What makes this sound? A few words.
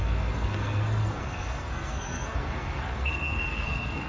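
traffic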